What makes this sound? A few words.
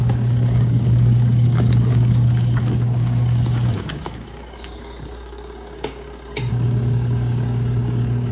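washing machine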